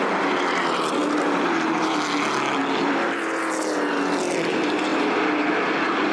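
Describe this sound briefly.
Several pickup-bodied race trucks' engines running hard on a paved oval. Their overlapping engine notes keep rising and falling in pitch as the trucks accelerate and lift through the laps.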